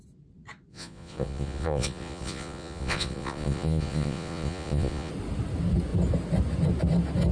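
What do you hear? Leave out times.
A few faint clicks.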